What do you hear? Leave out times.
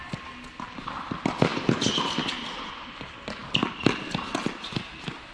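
Tennis rally on an indoor hard court: sharp pops of racket strings hitting the ball and ball bounces.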